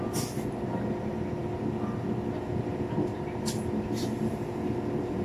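A steady droning hum of restaurant ventilation, the extraction running over the grill tables, with three brief soft rustles of a wet hand towel being wiped over the hands.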